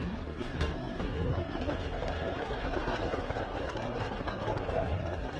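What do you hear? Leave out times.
Wind rushing over the microphone and road rumble from a moving electric scooter: an even, unbroken noise.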